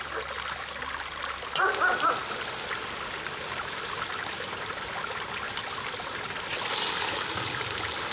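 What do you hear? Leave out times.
Steady rush of flowing stream water.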